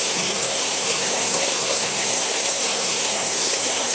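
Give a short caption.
Steady rushing and trickling of stream water.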